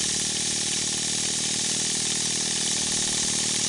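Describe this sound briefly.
Small model stationary steam engine running fast on live steam, with a steady hiss of steam.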